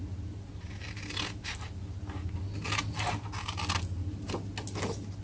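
Small paper snips cutting through patterned designer paper: faint, quick snips and paper rustle starting about a second in, busiest in the middle.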